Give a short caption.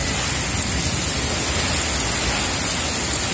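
Heavy rain pouring steadily onto open ground, a dense, even hiss.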